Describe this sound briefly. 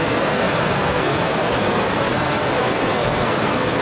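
Mountain stream rushing over boulders and small cascades.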